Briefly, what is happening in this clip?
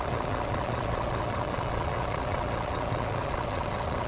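Scania R450 tractor unit's 13-litre straight-six diesel idling steadily.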